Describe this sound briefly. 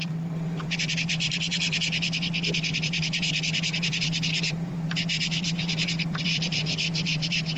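Oil pastel scraping on paper in rapid short back-and-forth coloring strokes.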